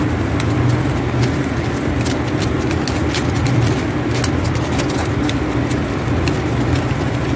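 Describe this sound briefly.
Paper banknotes and gift-wrap paper being gathered and handled, with light crinkles and clicks here and there, over a steady low background hum.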